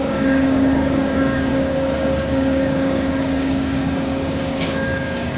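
Steady mechanical hum of a motor-driven observatory dome shutter sliding closed, heard over a planetarium's speakers.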